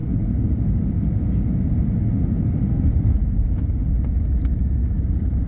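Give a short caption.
Cabin noise of a Boeing 757-200 airliner landing: a steady rumble of engines and airflow.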